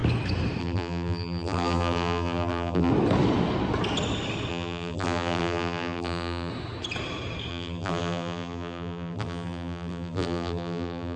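Badminton doubles rally: rackets striking the shuttlecock about once a second, each hit sharp and echoing in the hall, with sports shoes squeaking on the court floor between shots.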